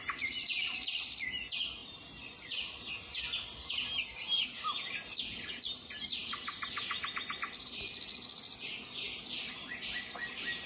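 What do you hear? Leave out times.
Several birds chirping and calling, with many quick repeated chirps and fast trills, over a steady high-pitched tone.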